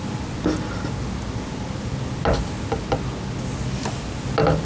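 A few light knocks and taps over a low steady hum, one about two and a half seconds in and the loudest near the end.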